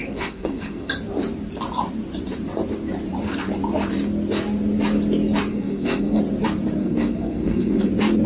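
Close mouth sounds of a person chewing eba (garri fufu) with peanut butter soup: scattered wet smacks and small clicks. A low steady hum rises beneath them from about three and a half seconds in, and a sharper click comes near the end.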